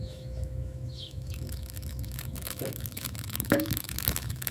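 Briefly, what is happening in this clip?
Rice grains being stirred and toasted in a large metal pan with a wooden spatula, giving a dry rustling, scraping hiss.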